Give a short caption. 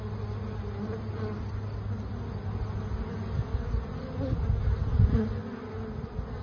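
Bees buzzing around the entrance of a honeybee hive, a steady low hum of wingbeats. A few short low thumps break in.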